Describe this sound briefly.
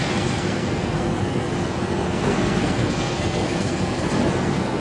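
Steel bar straightening and cutting machine running with a steady mechanical drone and a constant hum.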